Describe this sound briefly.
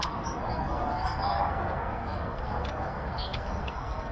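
Small woodland birds calling with many short, high chirps and tweets over a steady low background noise.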